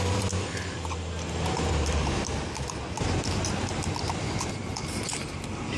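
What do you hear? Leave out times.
Hooves of pack horses clip-clopping at a walk on a concrete sidewalk, a steady run of sharp clicks.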